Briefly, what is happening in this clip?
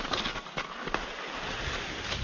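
Skis hissing and scraping over snow on a downhill run, with short clicks and chatter from the skis.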